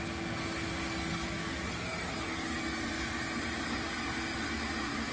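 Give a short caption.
Wet/dry shop vacuum running steadily, its hose in a toilet bowl and down in the drain, sucking out the remaining water before the toilet is removed. A steady rush of air with a low hum under it.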